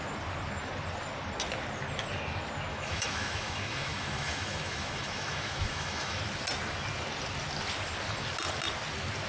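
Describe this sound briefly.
A metal ladle clinks against a metal bowl and a steel frying pan as tomato halves are lifted into the oil: scattered sharp clinks, some in quick runs and some ringing briefly. Under them, faint steady sizzling of kebab patties frying in oil over embers.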